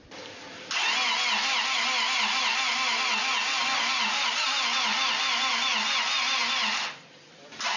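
Starter motor cranking a swapped Honda VTEC four-cylinder engine in an even rhythm for about six seconds without it catching, a short pause, then a second bout of cranking near the end. The owner finds the engine low on compression: it cranks but does not fire.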